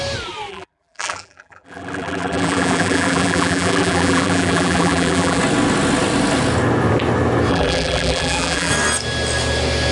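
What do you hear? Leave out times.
Table saw running with a steady motor whine while it cuts small wooden parts.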